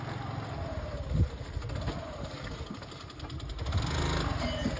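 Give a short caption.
Motorcycle engine running close by, its pitch rising and falling gently, with a few dull thumps on the microphone.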